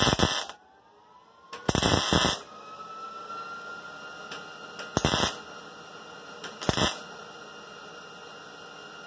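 Wire-feed welder laying short tack welds on a car's quarter panel: four brief bursts of arc crackle, the second the longest, with a few faint clicks between them.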